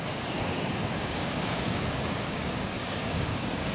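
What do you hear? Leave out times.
Sea surf breaking and washing over a sand beach.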